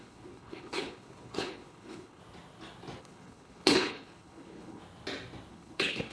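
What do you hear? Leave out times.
Metal draw latches on rooftop hard storage cases being flipped open by hand: a string of sharp clicks and snaps, uneven in spacing.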